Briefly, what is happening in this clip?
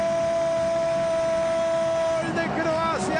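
A radio football commentator's long drawn-out goal cry, sung out on held notes with a short break for breath.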